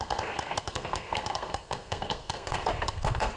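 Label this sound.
paintball marker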